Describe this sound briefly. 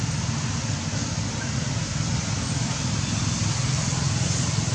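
Steady outdoor rumble of vehicle traffic, with indistinct background voices.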